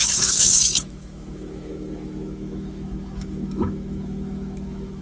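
Water running from a galley faucet into a stainless steel sink, shut off abruptly about a second in. A steady low hum follows, with a faint knock about three and a half seconds in.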